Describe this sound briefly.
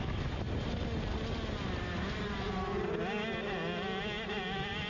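Shifter kart's 125cc two-stroke engine at racing speed, heard from on board: its pitch climbs repeatedly with short breaks at the gear changes and drops under braking, with other karts' engines close by.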